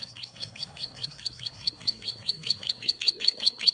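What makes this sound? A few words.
prinia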